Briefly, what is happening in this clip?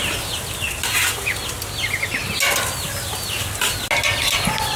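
Chickens clucking, over scattered clinks and taps of tongs, tray and meat on a metal grill grate.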